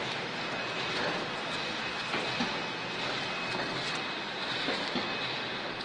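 Corrugated carton die cutting and creasing machine running with a steady mechanical hum and a faint high whine. Irregular sharp clacks come through it as corrugated cardboard sheets are handled and fed.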